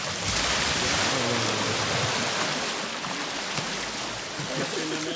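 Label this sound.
water splashing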